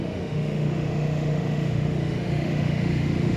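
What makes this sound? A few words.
vehicle engine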